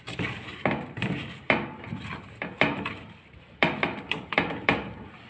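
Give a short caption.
A hand mixing food of torn chapatis in a stainless steel bowl.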